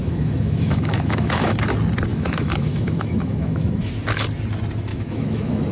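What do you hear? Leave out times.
Steady low hum of supermarket refrigerated dairy shelves.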